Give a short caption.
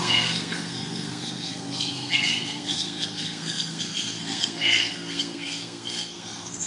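Forest ambience.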